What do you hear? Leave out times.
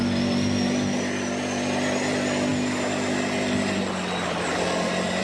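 ATV engine running while riding along a dirt trail.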